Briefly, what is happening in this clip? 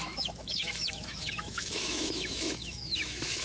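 A flock of chickens clucking, mixed with short calls from other poultry crowding in to be fed, in a busy, overlapping chorus.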